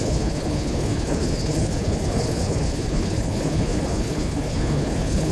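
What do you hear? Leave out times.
Triumph Street Triple 765 RS's inline three-cylinder engine running at road speed under heavy wind rush, its note slowly falling as the bike slows down.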